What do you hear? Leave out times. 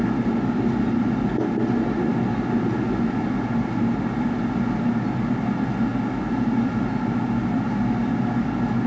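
Fireworks from a live broadcast heard through computer speakers.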